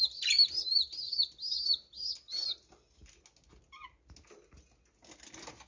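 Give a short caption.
Domestic pigeon squabs in the nest peeping.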